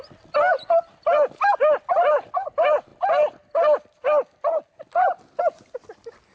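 Beagles barking in a steady run of short barks, about two a second, with more than one dog giving voice at once: hounds opening on a rabbit's track. The barks grow fainter near the end.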